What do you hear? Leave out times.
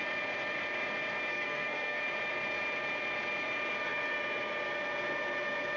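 1968 Clausing Colchester 8050 geared-head engine lathe running under power: a steady mechanical whir with several high, whining tones held at an even pitch.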